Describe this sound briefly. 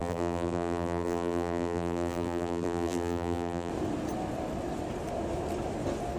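Trams rolling past close by on street track, among them an older Ganz KCSV6 articulated tram.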